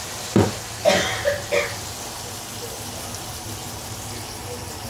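A sharp knock about half a second in, then a few softer knocks and clinks, as kitchen things are handled; after that only a faint steady hiss.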